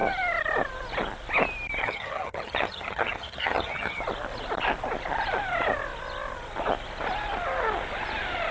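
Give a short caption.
White stork chicks in the nest giving repeated short begging calls that fall in pitch, mixed with scattered sharp clicks.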